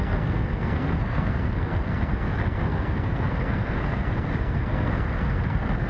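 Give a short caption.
MD600N helicopter in steady cruise flight: constant turbine and rotor noise mixed with wind rushing over the microphone.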